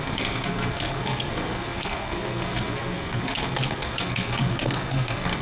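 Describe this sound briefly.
Computer keyboard typing: irregular clicking keystrokes as a file name is typed, over a steady low hum.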